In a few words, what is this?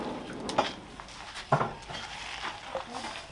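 forge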